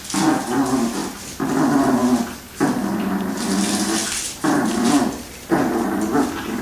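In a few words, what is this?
dog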